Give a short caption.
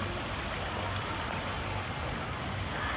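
Outdoor insect ambience: a steady, high-pitched insect trill.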